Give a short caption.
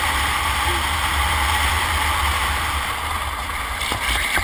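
Racing kart engine running hard under load through the corners, heard from onboard, with a heavy low rumble of wind on the camera microphone.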